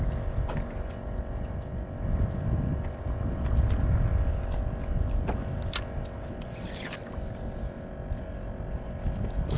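Wind buffeting the microphone and water sounds around a kayak make a low, uneven rumble over a faint steady hum. A sharp click comes about six seconds in.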